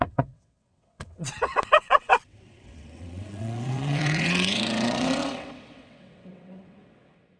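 A car door handle is tugged repeatedly against a locked door: a burst of quick clacks, then another about a second later. Then a car engine accelerates, rising in pitch, swelling to a peak about five seconds in and fading away.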